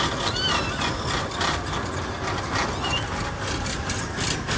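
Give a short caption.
Vehicle engine running steadily as it drives, with a dense low rumble and a few short, high squeaks now and then.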